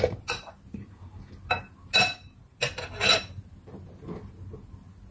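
Metal spoon and fork clinking and scraping against a glass bowl: about six sharp clinks, some ringing briefly, in the first three and a half seconds, then only faint small sounds.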